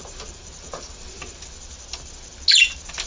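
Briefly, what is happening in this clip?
Budgerigars moving about their cage: faint, scattered small clicks and taps of beaks and feet on wooden perches and the cardboard floor.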